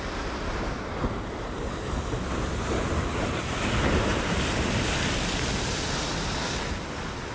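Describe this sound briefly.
Heavy ocean surf washing against a rock jetty, with wind buffeting the microphone.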